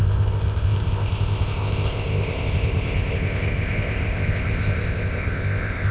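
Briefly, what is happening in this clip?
John Deere tractor engine running steadily at a low, even speed, with a fast regular chug.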